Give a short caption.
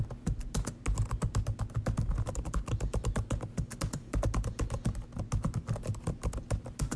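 Fast, irregular typing on a keyboard.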